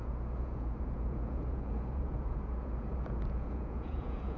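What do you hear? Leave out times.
Steady engine and tyre-on-road noise inside a moving car's cabin, picked up by a dashboard camera.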